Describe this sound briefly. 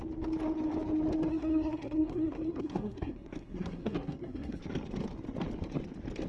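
Mountain bike riding down a rough dirt and gravel trail: a continuous low rumble from the tyres, with dense irregular clicks and rattles from the bike over stones and roots.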